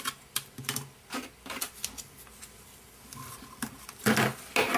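Electrical tape being pulled off its roll and wrapped around a battery pack on a plastic hair dryer body: a string of irregular clicks and crackles, the two loudest about four and four and a half seconds in.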